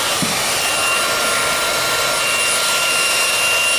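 K9 Reliance cordless handheld vacuum cleaner running steadily: a rushing of drawn air with a high, steady motor whine.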